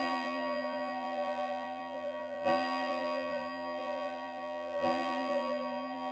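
English dual-chime mantel clock striking: three strokes of the same deep, ringing note about two and a half seconds apart, each ringing on into the next.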